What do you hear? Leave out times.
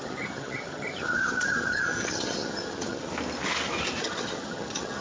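A bird calling: a run of short, evenly spaced chirps.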